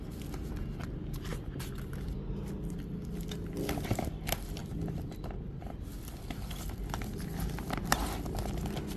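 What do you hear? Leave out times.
Clear plastic wrapping crinkling and rustling as album photocards and inserts are handled and unpacked, with scattered small clicks and taps.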